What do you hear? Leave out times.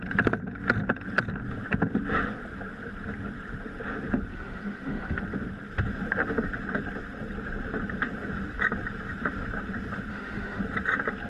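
Water rushing and splashing along the hull of a Mini 6.50 racing sailboat sailing heeled at speed, with wind buffeting the microphone.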